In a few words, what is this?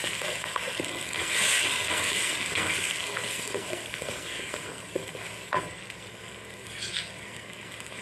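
frying sauce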